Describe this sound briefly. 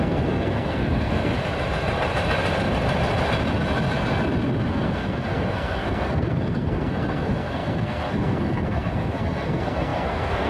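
Freight cars of a CSX manifest train rolling past: a loud, steady noise of steel wheels running on the rails.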